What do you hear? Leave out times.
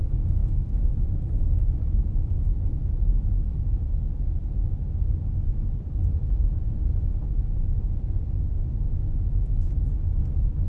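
Car driving along a paved road, heard from inside the cabin: a steady low rumble of engine and tyres.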